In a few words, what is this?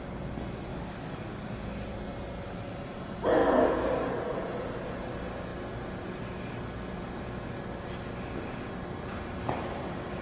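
ice skate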